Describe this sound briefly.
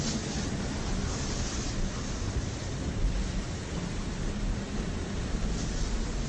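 Storm wind and heavy rain making a loud, dense roar.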